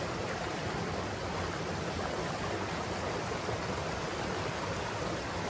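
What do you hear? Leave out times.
Shallow rocky stream rushing over stones and small cascades.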